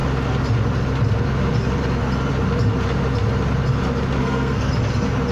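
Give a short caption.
Diesel bus engine running at road speed, heard from inside the cabin as a steady low drone, with light rattling clicks from the bus body.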